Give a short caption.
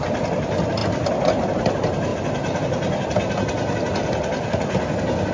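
7¼-inch gauge miniature steam locomotive and riding car running steadily along the track: a continuous rumble of wheels on the rails and the working engine, with scattered small clicks.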